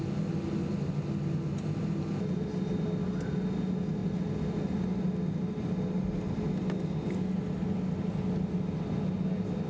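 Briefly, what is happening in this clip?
Inside the cabin of an Airbus A320 taxiing: a steady hum from its CFM56 engines at taxi power, mixed with cabin air noise.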